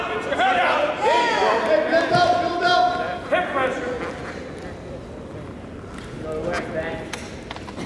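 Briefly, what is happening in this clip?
Indistinct shouting from the sidelines of a wrestling match.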